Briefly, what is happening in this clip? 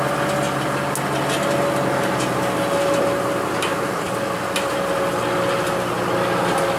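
Steady hum of honeybees around an opened hive, a drone of several wavering tones, with scattered sharp clicks and taps from the wooden frames being handled.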